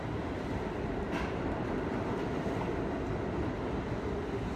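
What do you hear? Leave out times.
R32 subway train pulling into an underground station, its wheels and cars running loudly past with a few sharp clicks.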